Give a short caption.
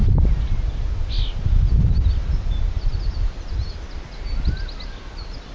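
Wind gusting on the microphone, with small birds chirping in short high notes and quick twittering runs.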